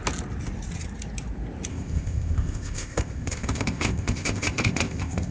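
Scattered small clicks and snips of wire cutters working on thin wires inside a plastic calculator case, over a low steady hum.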